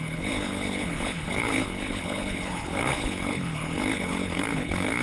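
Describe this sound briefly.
Off-road motorcycles racing on a scramble course, engines revving up and down in pitch as they accelerate and ease off, at times several at once.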